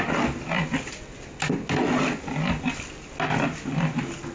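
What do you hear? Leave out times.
Metal utensils clattering: ladles, spoons and steel plates knocking irregularly against large cooking vessels, many small clanks throughout.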